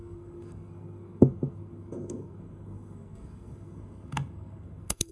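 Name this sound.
object handling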